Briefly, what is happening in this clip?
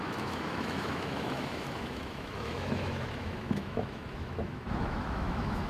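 Audi SUVs driving slowly past at close range: steady engine and tyre noise.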